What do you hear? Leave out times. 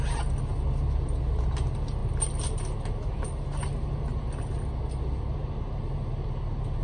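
Bus running along the road, heard from inside the cabin: a steady low drone of engine and tyres, with occasional light clicks and rattles.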